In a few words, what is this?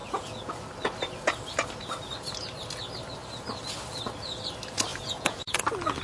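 rooster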